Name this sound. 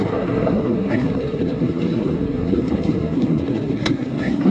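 outboard motor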